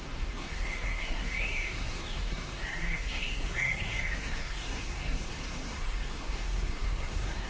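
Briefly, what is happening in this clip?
Light rain falling steadily.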